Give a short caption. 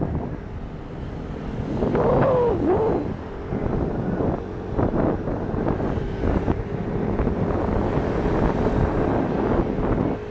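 Wind rushing over the microphone of a Yamaha Tricity three-wheeled scooter on the move, with its engine hum and road noise steady underneath.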